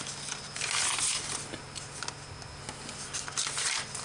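Paper pages of a small handmade junk journal being turned by hand: a few dry rustling swishes, the loudest just before the end.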